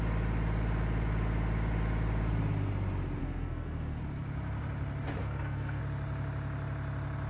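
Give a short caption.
Deutz D40 06 tractor's air-cooled diesel engine idling.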